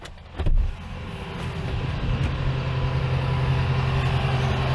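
A car door shuts with a loud thump about a second in, then a motor vehicle's engine runs with a steady hum.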